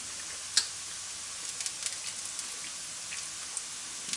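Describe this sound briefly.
Sliced bratwurst sizzling steadily in a frying pan, with scattered small crackles.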